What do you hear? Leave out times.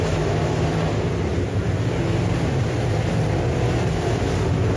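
A field of crate late model dirt race cars running at speed, their GM 604 small-block V8 engines making a dense, steady roar that swells and eases slightly as the cars come around.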